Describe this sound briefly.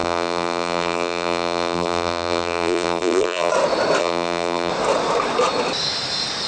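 Shallow river water running.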